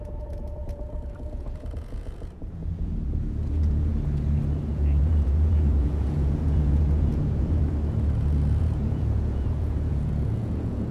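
A steady low droning rumble with several held low tones, swelling in about two and a half seconds in and easing slightly near the end; before it, a thin steady high tone with a few clicks.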